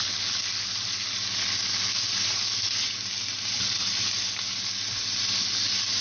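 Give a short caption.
Beef ribs sizzling steadily in hot oil in a non-stick frying pan while a silicone spatula turns and scrapes them, with a steady low hum underneath.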